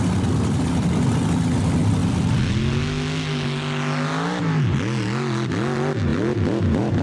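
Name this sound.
truck engine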